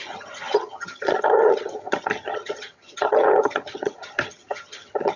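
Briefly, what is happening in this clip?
Handling noises from threading a clock cable over the roller inside a wooden clock case: irregular small clicks and rubs, broken by several brief, louder pitched sounds.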